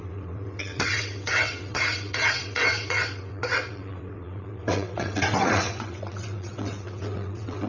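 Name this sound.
spoon on pot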